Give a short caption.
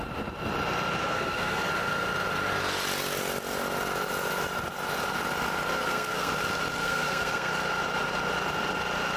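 Motorcycle engine running steadily at cruising speed, with road and wind noise.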